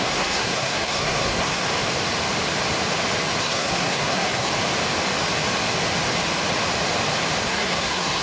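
Small slab waterfall: water sliding down a broad rock slab and falling into a pool, a steady, even rush.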